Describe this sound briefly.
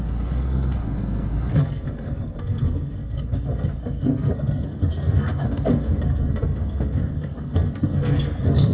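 Fiat-Hitachi W190 wheel loader's diesel engine working hard under load while its bucket shoves rocks and soil over a gravel road, with grinding and scraping of stone.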